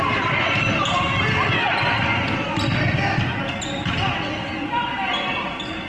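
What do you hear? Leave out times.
A basketball bouncing on a hardwood gym floor, with scattered short knocks, under the constant chatter of a crowd in a gym.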